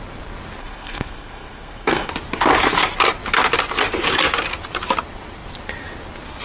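Carded Hot Wheels blister packs, plastic bubbles on cardboard backing, crinkling and clacking against each other as a stack is handled and lifted. There is a single click about a second in, then a quick run of crinkles and scrapes lasting about three seconds.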